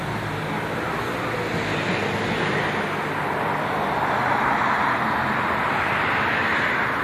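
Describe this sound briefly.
Road traffic passing nearby.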